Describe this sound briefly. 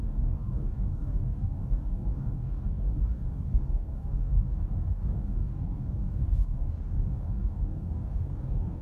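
Steady low road and tyre rumble inside the cabin of a Tesla Model S 85D electric car cruising at about 45 to 50 mph, with a few faint clicks.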